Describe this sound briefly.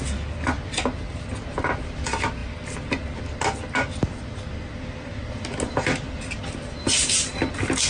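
Hand screwdriver driving in the screws that hold the new cleaning blade on a Ricoh MP 401/402 drum unit.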